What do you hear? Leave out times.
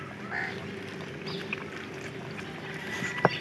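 Short animal calls.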